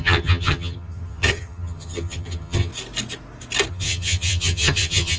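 Soft pastel stick rasped back and forth across the fine holes of a stainless steel cheese grater, grating it into fine pigment powder: a fast run of short scratchy strokes. It drops to a few scattered strokes for a few seconds, then picks up again with quick strokes near the end.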